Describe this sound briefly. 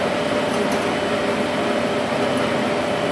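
Steady hum of a running TIG welding inverter's cooling fan and its water cooler.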